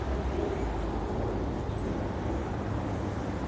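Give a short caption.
Steady outdoor city background noise with a low traffic rumble.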